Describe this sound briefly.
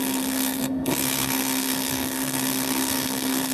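AC TIG welding arc on cast aluminium from an Artec 260 AC/DC inverter TIG welder: a steady high buzz with hiss.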